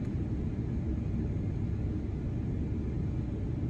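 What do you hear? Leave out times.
Steady low rumble inside a Boeing 777-300ER's cabin beside the wing during descent on approach: the GE90-115B engine and the rushing airflow.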